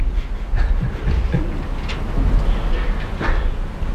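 Laughter from men in a small room, heard as breathy, irregular bursts over a steady low rumble.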